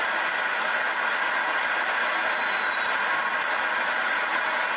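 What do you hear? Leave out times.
Large audience applauding steadily, a dense even clapping that goes on without a break.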